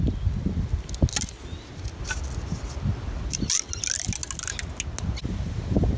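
Steel knife blade scraping and clicking against a green bamboo stalk, with a quick run of sharp scrapes about three and a half seconds in. Wind rumbles on the microphone.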